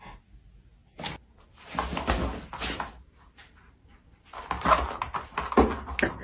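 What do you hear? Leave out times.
Dog sounds indoors.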